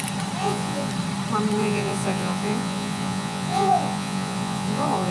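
A steady low hum from a kitchen appliance running, with faint children's voices and short high calls in the background.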